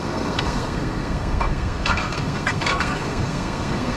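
Wind on the microphone over the steady wash of surf, with a few short clicks and rattles.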